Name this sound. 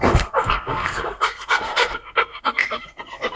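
dog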